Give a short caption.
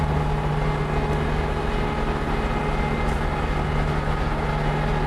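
Soviet L-class steam locomotives standing at a station: a steady low mechanical hum with faint steady tones above it, growing gradually louder.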